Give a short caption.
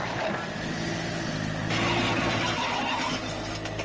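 Compact wheeled excavator's diesel engine running with a steady whine while its ripper tooth and bucket break and scrape up road asphalt, the broken chunks cracking and clattering irregularly throughout.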